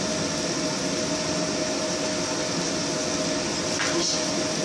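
A steady rushing, machine-like hum with one constant tone runs throughout, with a short clink about four seconds in.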